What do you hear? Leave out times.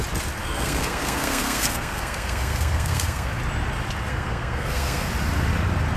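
Street traffic noise.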